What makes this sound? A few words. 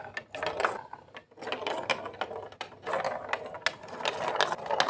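marble run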